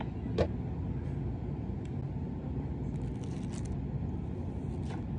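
A sharp knock, then a few faint clicks, over a steady low hum; about three seconds in, a short crackle of a drinking straw's wrapper being torn open.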